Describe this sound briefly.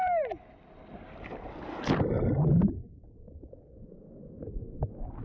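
Whitewater splashing and rushing around a bodyboard, heard through a board-mounted action camera.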